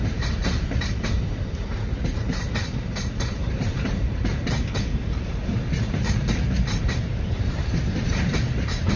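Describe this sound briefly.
Container freight train's wagons rolling past close by.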